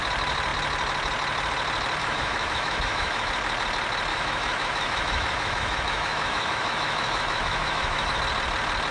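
Steady engine drone with a faint high whine, like a heavy truck engine idling.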